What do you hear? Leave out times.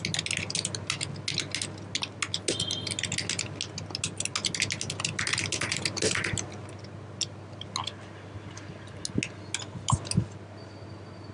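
Fast typing on an Apple keyboard: a quick, uneven run of key clicks.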